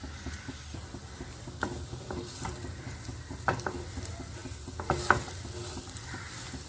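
A spatula stirring and pressing a sticky paste of blended dates in ghee in a non-stick kadai: rapid small scraping clicks of the spatula on the pan, with a few louder knocks about one and a half, three and a half and four and a half seconds in.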